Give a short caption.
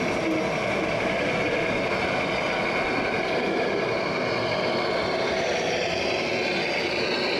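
Simulated diesel truck engine sound from an RC Scania truck's sound module, running steadily at low revs.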